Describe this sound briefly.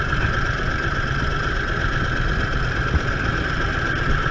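Indian Sport Scout's flathead V-twin idling steadily, with other motorcycles running close by.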